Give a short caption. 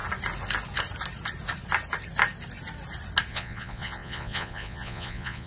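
A knife stirring and scraping a sticky aloe vera gel and toothpaste mixture in a small glass bowl: irregular quick clicks and taps of the blade against the glass.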